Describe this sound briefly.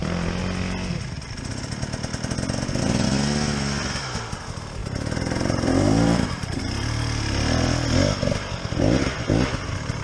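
Dirt bike engines revving up and down again and again as riders struggle up a steep, rough hillside, over a steady low engine drone.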